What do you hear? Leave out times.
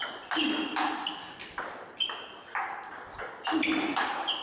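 Table tennis ball clicking rapidly off bats and table in a rally. After a lull the ball is bounced again in sparser clicks between points.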